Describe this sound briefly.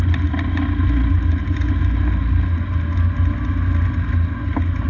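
A golf cart driving along a paved road, heard from a camera mounted on the cart: a steady loud low rumble of wind on the microphone.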